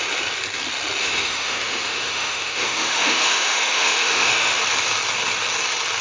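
Electric stick blender with a wire whisk attachment whirring steadily as it beats egg whites and sugar into a meringue, the whisk swishing through the foam in the bowl. It gets slightly louder about three seconds in.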